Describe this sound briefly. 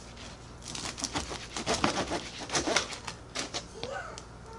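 Knife sawing through a crisp-crusted focaccia on a wooden cutting board.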